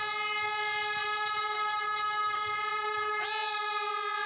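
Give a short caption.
Several handheld horns sounded together by a marching crowd, holding long steady notes at different pitches that overlap without pause.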